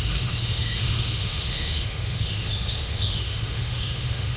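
Birds chirping faintly in short, high, falling notes over a steady low rumble of outdoor background noise.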